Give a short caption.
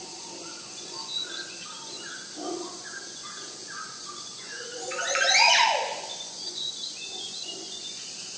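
Rainforest ambience: birds calling in short, repeated phrases over a steady high-pitched whine.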